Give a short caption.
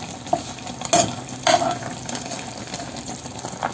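Metal spatula scraping and tapping in a frying pan of browned onion bits, about seven short sharp strokes, over a faint steady sizzle.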